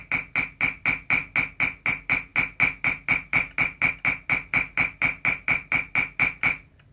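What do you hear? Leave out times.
Chasing hammer tapping a steel chasing tool into 0.6 mm copper sheet set in pitch.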